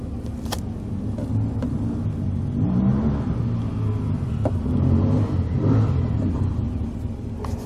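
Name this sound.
engine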